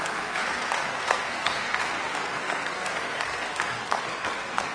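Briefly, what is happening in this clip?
Audience applauding.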